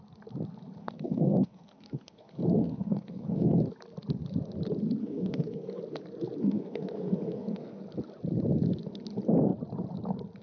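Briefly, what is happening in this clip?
Muffled underwater sloshing and rumbling picked up by a phone sealed in a waterproof case.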